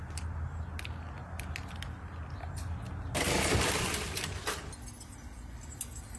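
Aluminium foil pan scraping and rattling on metal grill grates for about a second and a half, midway through, over a low steady hum and scattered light clicks.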